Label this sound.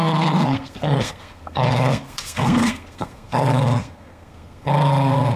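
dog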